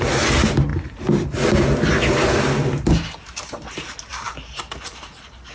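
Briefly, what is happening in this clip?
A thin picture book being handled.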